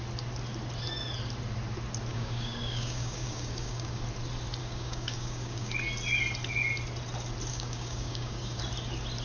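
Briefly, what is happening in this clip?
Many birds chirping: short, arching calls repeated throughout, over a steady low hum.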